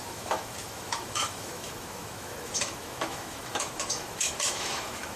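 Scattered light clicks and knocks as the plastic upper housing of a 1957 Automatic Electric three-slot payphone is worked loose and lifted off its backboard, with two louder clacks nearly four and a half seconds in.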